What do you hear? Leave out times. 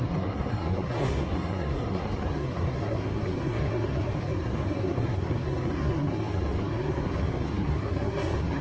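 Caterpillar C13 ACERT diesel engine of a 2009 NABI 416.15 transit bus, heard from inside the bus, running steadily with the radiator fan on. A few brief clicks and rattles come through.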